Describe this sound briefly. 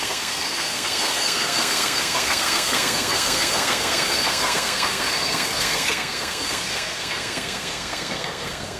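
Narrow-gauge K36 2-8-2 Mikado steam locomotive passing close.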